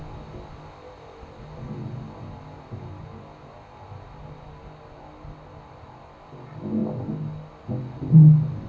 Utena, Lithuania, in the tube
small mikrophones in the metallic horizontal tube. plays of winds